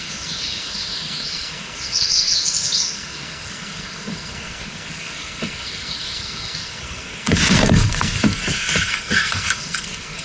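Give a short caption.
Hard knocks and clatter against a plastic fishing kayak.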